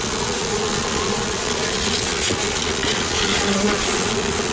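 Many honeybees buzzing in flight around an open hive, a steady hum.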